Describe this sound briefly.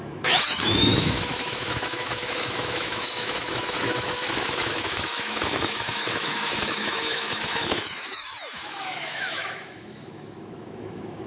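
Electric drill driving screws into the edge of a folding accordion door.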